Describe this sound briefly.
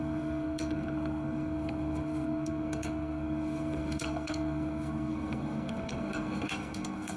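The hydraulic power unit of a pipe-bursting rig hums steadily.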